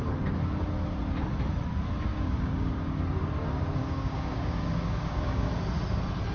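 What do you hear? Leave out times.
Diesel engines of tracked excavators, a Cat 335 and a Volvo, running steadily under load while digging topsoil, a constant hum with the engine and hydraulic note rising and falling briefly now and then.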